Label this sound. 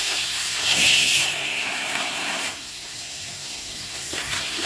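frying food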